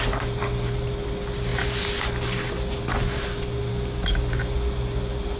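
A few light clicks and knocks, the loudest about three seconds in, over a steady faint hum.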